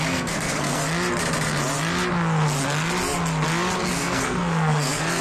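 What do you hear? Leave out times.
BMW M cars' engines revved over and over through their exhausts.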